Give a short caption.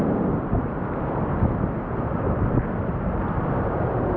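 Loud, steady rush of Class 3-4 whitewater rapids heard from inside a kayak as it runs the drop.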